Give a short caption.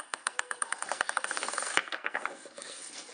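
Ping pong ball bouncing on a table, the bounces coming faster and faster as it settles until they run together into a rapid rattle.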